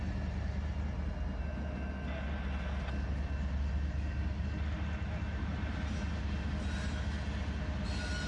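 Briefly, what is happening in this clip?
Diesel locomotives, a CSX GE ES44DC (four-stroke V12) and a Union Pacific EMD SD70ACe (two-stroke V16), running with a deep steady drone as they pull a loaded coke hopper train slowly past, growing a little louder as they draw near. A few short high squeals come from the train.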